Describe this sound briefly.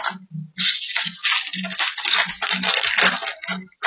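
Crinkling and tearing of a foil hockey card pack wrapper being opened by hand, with the cards inside being shuffled.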